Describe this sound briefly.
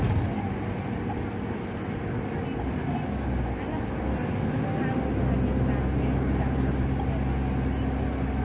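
Steady road and engine noise inside a car cruising on a highway.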